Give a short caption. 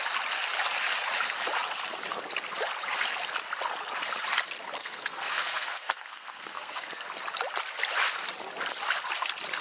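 Choppy sea splashing and lapping against a sea kayak's hull as it is paddled, with paddle blades dipping and pulling through the water, heard close up from the kayak's deck. The water noise rises and falls unevenly with brief splashes throughout.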